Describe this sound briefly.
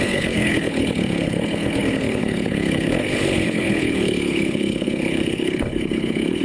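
A 1974 Yamaha DT175's single-cylinder two-stroke engine being ridden.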